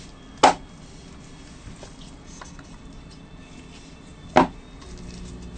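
Two sharp knocks about four seconds apart as a cardboard trading-card box is handled with gloved hands on a tabletop, with faint handling clicks between them.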